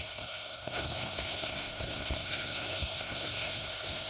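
Hot oil sizzling in a steel pressure cooker as ginger-chilli paste, garlic paste, cumin and mustard seeds fry in it: a tempering. The sizzling grows a little louder about a second in.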